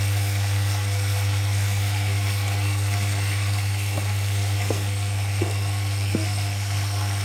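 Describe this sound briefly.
Vibratory bowl feeder running with a steady low hum, a 400 mm bowl loaded with M8 automotive clip nuts that rattle and clink continuously as they shake along the spiral track, with occasional sharper clicks as single nuts knock against the tooling.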